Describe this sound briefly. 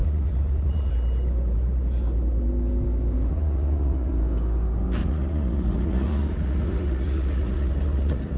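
Bass boat's outboard motor running with a steady low rumble.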